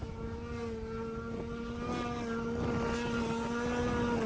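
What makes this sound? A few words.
snowmobile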